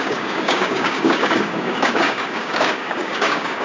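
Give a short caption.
A vintage railway carriage's wheels rolling over jointed track, clicking over the rail joints and pointwork.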